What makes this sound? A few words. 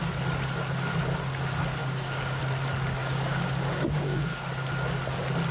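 motor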